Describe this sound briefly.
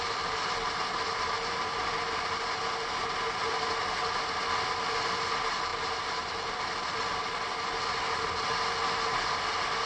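Honda NC750S parallel-twin engine running steadily at cruising speed, mixed with wind and road noise on the action camera.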